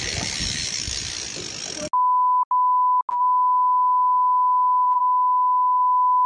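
Wind buffeting the microphone with sea noise for under three seconds. Then the sound cuts to a steady 1 kHz bleep tone of the kind dubbed in to censor swearing, which breaks off twice briefly near its start and then holds.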